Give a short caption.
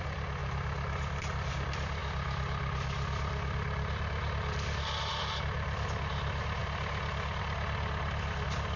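Small farm tractor's engine running steadily under load as it pulls a cultivator through the soil between cane rows, growing louder as it comes closer. Several short bursts of hiss rise over the engine.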